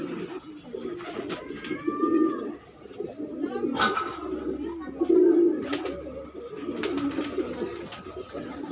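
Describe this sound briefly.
Several caged ringneck doves cooing, low rolling coos overlapping almost without a break. A few sharper clicks and short chirps sound above them.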